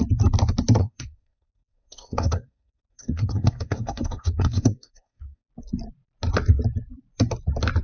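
Typing on a computer keyboard: quick runs of keystrokes with short pauses between them, the longest about one and a half seconds in.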